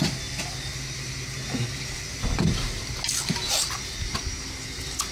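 Knocks and clatters of grass-trimmer engine heads being picked up, handled and set down, about half a dozen irregular bumps with the loudest a little under two and a half seconds in.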